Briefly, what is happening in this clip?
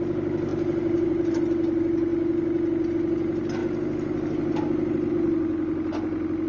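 Tractor engine running steadily while it tows an OMAS 104 bale loader.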